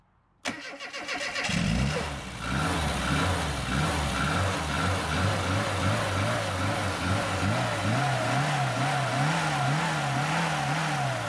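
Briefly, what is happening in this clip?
A vehicle engine starting and running, its pitch rising and falling as it is revved.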